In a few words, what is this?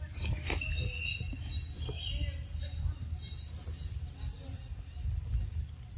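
bird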